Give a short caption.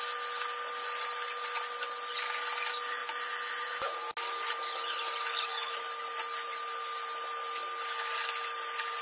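Shop vacuum running steadily with a high whine as its hose nozzle sucks up concrete dust scraped off a tabletop.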